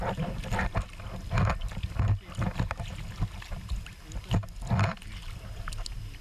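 Wind buffeting the camera microphone as a low, uneven rumble, with kayak paddles splashing in the water about once a second.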